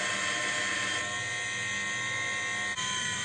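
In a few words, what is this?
lathe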